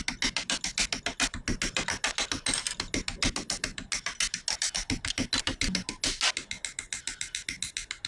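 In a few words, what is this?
plastic parts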